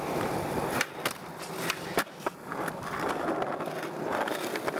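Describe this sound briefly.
Skateboard wheels rolling on smooth concrete with a steady hiss. Sharp clacks come again and again as the board's tail pops and the board slaps down on landings.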